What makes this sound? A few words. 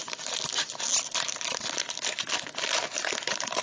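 card pack wrapper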